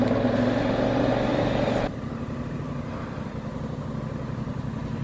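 Honda Africa Twin motorcycle engine running steadily on the move. About one and a half seconds in, the sound drops abruptly to a quieter, lower running hum.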